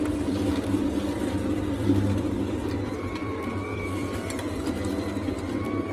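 Vertical slow juicer running, its auger pressing pomegranate arils: a steady low mechanical hum.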